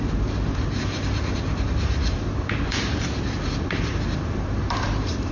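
Soft pastel stick scratching and rubbing across paper, with a few sharp little ticks in the second half.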